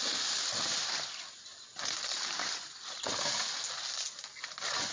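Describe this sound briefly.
Oil palm fronds being cut away in pruning: irregular chopping and cracking blows with rustling and crackling of the fronds.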